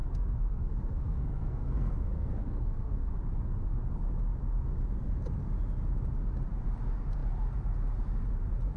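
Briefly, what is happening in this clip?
A car driving at steady speed: a constant low rumble of road and engine noise.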